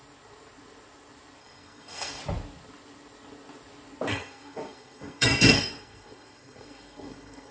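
Kitchen clatter: single knocks about one and a half and four seconds in, then a louder rattling clatter of kitchenware near six seconds.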